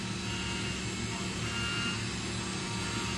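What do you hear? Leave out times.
CNC milling machine's spindle cutting a steel mould with coolant, a steady hum with fixed whining tones.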